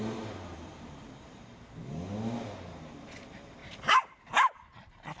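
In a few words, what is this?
dog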